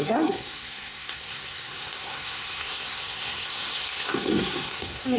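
Chopped onions frying in hot oil in a non-stick kadai: a steady sizzling hiss, with a few light taps of a wooden spatula stirring them.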